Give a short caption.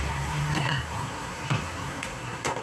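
A spoon stirring chicken intestines in a pot of adobo sauce, knocking and scraping against the pot with scattered clicks.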